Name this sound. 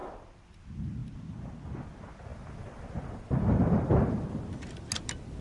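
thunder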